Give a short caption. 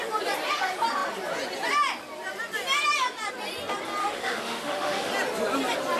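Chatter of many adults and children talking at once, none of it clearly heard as words.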